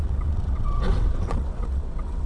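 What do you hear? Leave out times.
Car cabin sound from a dashcam.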